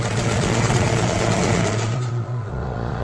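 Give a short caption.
Industrial sewing machine stitching a seam on an upholstery cover in long runs, speeding up and slowing down.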